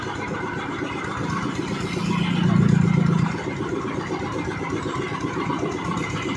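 A small engine running steadily at idle, with an even low pulse. It is louder and noisier for the first half-second or so, then settles.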